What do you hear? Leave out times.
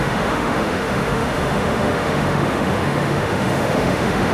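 Alstom Citadis 402 tram approaching on street track.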